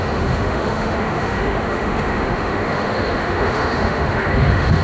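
Open-air ambience: a steady low rumble of background noise that swells slightly near the end, with small birds chirping in short, high calls throughout.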